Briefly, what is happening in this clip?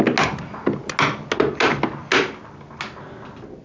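Sharp, irregular clicks and knocks from a corded telephone being handled.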